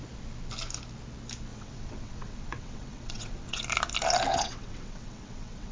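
Liquid pouring and dripping into a blender cup over tofu cubes: a few single drips in the first three seconds, then a longer splashing pour in the middle, over a low steady hum.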